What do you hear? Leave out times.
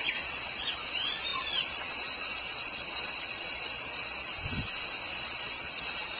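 Steady, high-pitched drone of insects in a summer forest, with a few faint rising-and-falling whistled calls of a grey-faced buzzard scattered through it.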